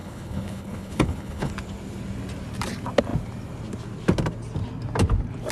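Footsteps on a concrete path, then a person climbing into a car: a string of knocks and clunks from the door and seat over a steady low hum.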